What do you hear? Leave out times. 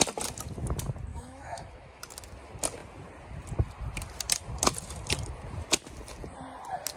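Dry dead twigs and branches snapping with sharp, irregular cracks, more than a dozen of them, over rustling and crunching of brush and thin snow.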